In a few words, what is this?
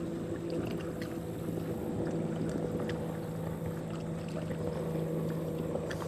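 boat motor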